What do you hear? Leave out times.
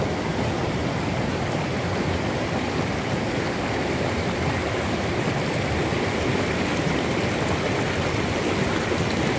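River water flowing in a steady, even rush.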